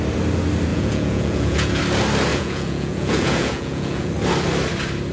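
Wood chipper (mulcher) engine running steadily, with several surges of rough noise from about one and a half seconds in as branches are chopped into wood chips.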